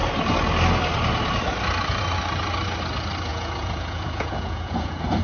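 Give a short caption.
JCB backhoe loader's diesel engine running steadily with a deep, even drone while the machine moves.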